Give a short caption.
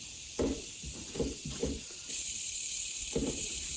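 Soft, irregular handling bumps and rubs as fingers press and shape epoxy putty onto the edge of a fiberglass trunk lid, over a faint steady hiss.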